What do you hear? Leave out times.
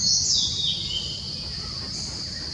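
Steady high-pitched insect drone of the forest.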